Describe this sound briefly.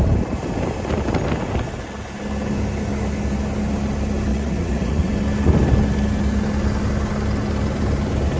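Airbus H125 helicopter's turbine and rotor running steadily, heard from on board.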